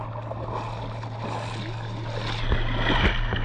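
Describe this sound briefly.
Seawater splashing and sloshing as people wade ashore through the shallows, over a steady low hum.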